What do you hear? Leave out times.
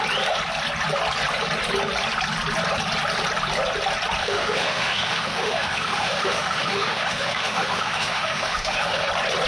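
Steady trickling of creek water draining into a culvert that has just been unclogged, the water running freely through it.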